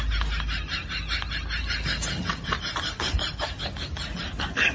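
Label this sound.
chirping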